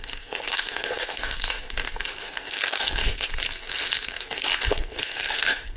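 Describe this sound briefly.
Packaging crinkling and tearing as hands unwrap and handle a small cardboard earbud box, an irregular crackle of fine clicks.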